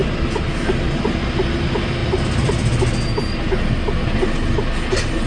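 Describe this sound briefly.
Steady engine and road rumble heard inside a moving truck cab, with a faint regular ticking.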